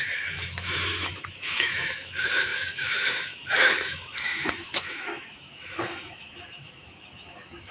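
Footsteps crunching on a loose gravel road, about two steps a second, stopping about two-thirds of the way through. Faint bird chirps follow near the end.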